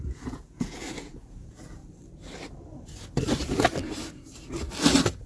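Fabric headliner and plastic interior trim being handled and pulled: irregular rustling and scraping with a few light clicks, sparse at first and busier in the second half.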